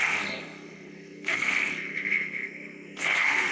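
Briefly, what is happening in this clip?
Neopixel lightsaber running a Crystal Focus 10 soundboard with the "Puppetmaster" soundfont.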